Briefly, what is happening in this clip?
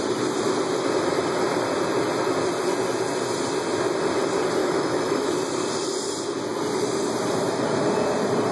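Aloe leaf washing machinery running: a steady rush of spraying and churning water from the spray jets and the pump-driven recirculation of the immersion tank, over the hum of the motors.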